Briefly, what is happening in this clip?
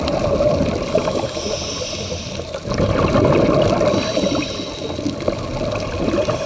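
Underwater camera audio.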